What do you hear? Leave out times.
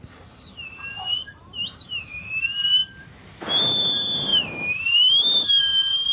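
Pet parakeet giving a series of clear whistles, each dipping and rising in pitch, with short pauses between them. The last whistle is longer and ends in a wavering trill.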